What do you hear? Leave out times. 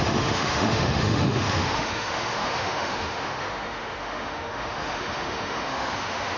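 RC airplane's motor and propeller droning at steady throttle, heard from on board.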